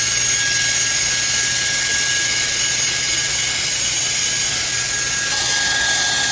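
Hair dryer running steadily: an even rush of air with a thin high whine and a low hum. Its sound changes slightly about five and a half seconds in.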